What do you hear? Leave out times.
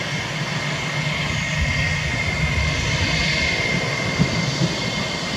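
Jet engines of a Vietnam Airlines Airbus A321 running as the airliner rolls along the runway: a steady high whine over a low rumble.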